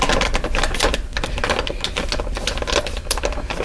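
Baking-soda bag being handled and folded closed, crinkling in a quick run of small irregular crackles.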